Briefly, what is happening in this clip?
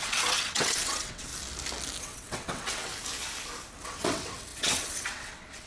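Shoes and a dog's paws scuffling, tapping and scraping on a tiled floor during rough play, with a few sharp knocks.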